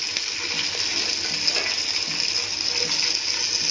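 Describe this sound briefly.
Pressure-cooked mutton pieces sizzling steadily in a little hot oil in a nonstick pot, stirred with a spatula, with a few light clicks of the spatula.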